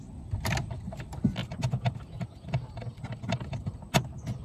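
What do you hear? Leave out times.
Hand screwdriver turning out small screws from a stereo's sheet-metal chassis: scattered small clicks, scrapes and taps of metal on metal.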